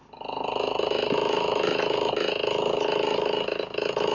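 Fishing reel being cranked, a steady fast whirring that starts about half a second in, as a hooked burbot is reeled up through the ice hole.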